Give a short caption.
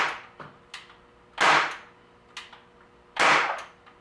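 Gamo GP-20 CO2 BB air pistol firing.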